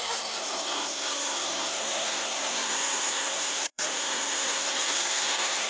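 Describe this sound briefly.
Kingtech K140F model jet turbine running with a loud, high whine that rises and falls in pitch as the throttle is moved.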